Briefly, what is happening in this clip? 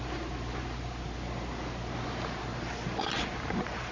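A quiet room with a faint, steady low hum.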